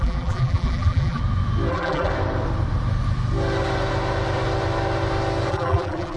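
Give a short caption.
Diesel freight train approaching and passing.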